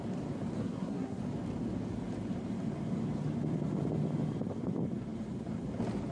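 Rally car driving on a gravel road, heard from inside the cabin: engine running under a constant rumble of tyres and road noise, with a few sharp knocks about three and a half and four and a half seconds in.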